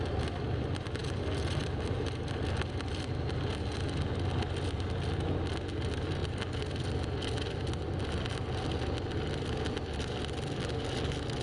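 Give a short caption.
Stick (SMAW) welding arc burning on aluminium plate with an aluminium electrode: a steady, continuous crackling sizzle as a flat fillet pass is run, over a low steady hum.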